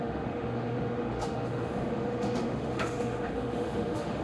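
Liqueur glugging steadily from a bottle's neck into a small shot glass.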